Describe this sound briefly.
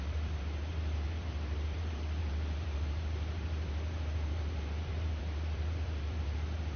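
A State Railway of Thailand express passenger train standing at the platform with its diesel engines idling: a steady, loud, low drone that does not change in pitch or level.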